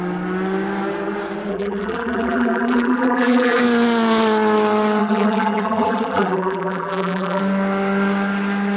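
Honda Civic Type-R TC1 WTCC race car's turbocharged 1.6-litre four-cylinder at high revs as the car passes: the engine note climbs, is loudest at the pass and drops in pitch as it goes by. About two-thirds of the way in a short crack and a step down in pitch mark a gear change, then it runs on steadily as the car pulls away.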